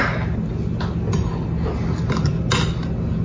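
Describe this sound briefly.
A few light clicks and scrapes of a knife and a pie server against a ceramic plate while a slice of kunefe, a shredded-pastry dessert, is cut free and lifted.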